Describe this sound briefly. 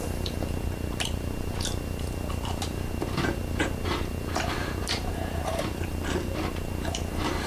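A person chewing holiday cookies: faint, irregular mouth clicks and crunches over a steady low hum.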